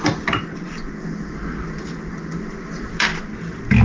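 Light clicks and taps of a CD player's transport mechanism being lifted off its suspended mount, then a sharp click about three seconds in and a louder knock near the end as it is handled.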